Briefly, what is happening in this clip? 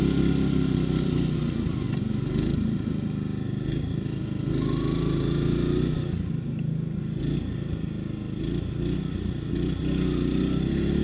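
Engine of a modified riding lawn mower running hard, its speed rising and falling over and over as the throttle is worked.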